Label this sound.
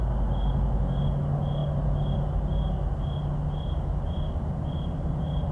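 cricket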